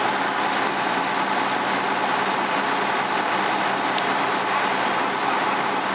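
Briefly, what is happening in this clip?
An engine on firefighting equipment running steadily: a loud, even drone with a wide hiss over it and no change in pitch.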